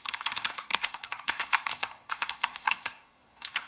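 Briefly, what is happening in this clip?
Continuous fast typing on a Royal Kludge RK G68 mechanical keyboard with clicky Gateron Blue switches: a dense run of sharp key clicks, broken by several short pauses.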